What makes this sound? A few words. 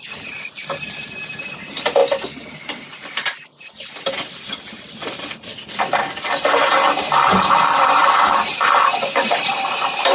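water tap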